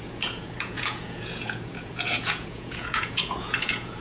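Close-miked drinking from a glass of iced drink: small sips and swallows with a scatter of short wet mouth clicks at uneven spacing, over a faint steady low hum.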